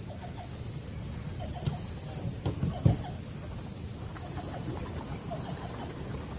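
Steady high-pitched drone of rainforest insects, with a low rumble beneath and a single sharp knock about halfway through.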